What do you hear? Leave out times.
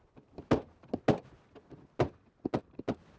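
Bostitch 16-gauge pneumatic stapler driving 2-inch staples into the wooden corners of a beehive super: a sharp crack with each shot.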